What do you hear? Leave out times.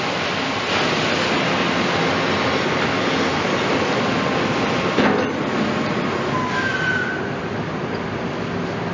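Gravel sliding and pouring out of a tipper truck's raised bed, a steady rushing noise over the running diesel engine and hydraulics of a CAT 329E excavator, with faint whining tones.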